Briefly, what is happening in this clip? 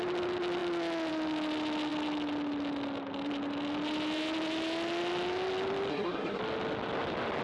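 Honda CBR600RR's inline-four racing engine at high revs.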